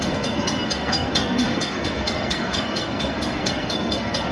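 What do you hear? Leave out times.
Freight train cars rolling steadily past on the rails: a continuous rumble and rattle of wheels and car bodies.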